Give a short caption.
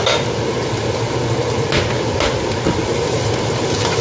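Shiitake mushrooms and onion sizzling steadily in a frying pan while a wooden spoon stirs them.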